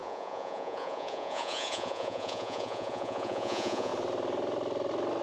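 KTM 500 dual-sport motorcycle's single-cylinder engine running and pulling away, getting steadily louder and slightly higher in pitch as the bike picks up speed.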